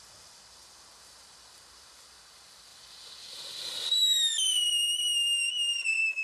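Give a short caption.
Weco Phantomsirene firework: a faint hiss from the burning fuse.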